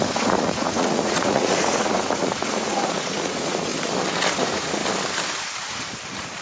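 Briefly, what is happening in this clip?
Skis sliding and scraping over snow on a downhill run, with wind rushing over the action camera's microphone.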